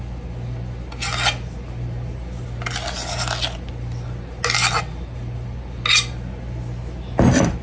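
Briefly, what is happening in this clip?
A kitchen utensil scraping and spreading thick meringue over parchment paper on a baking sheet, in several short, separate scrapes.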